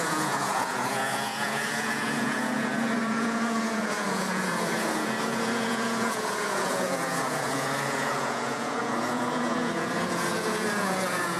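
Several racing go-kart engines running around the circuit at once, their pitch rising and falling as the karts speed up along the straights and slow for the bends.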